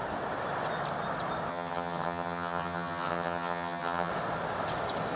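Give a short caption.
Steady low outdoor rumble with a faint hum, and small birds chirping now and then.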